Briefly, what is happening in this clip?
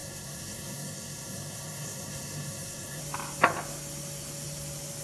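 Steady hiss of compressed air in a pneumatic soft gripper on a robot arm, over a steady low machine hum.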